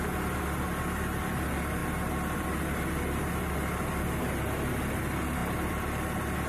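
Power-driven paddy thresher running steadily under load as rice sheaves are fed into its drum: a constant mechanical drone with a low engine hum underneath.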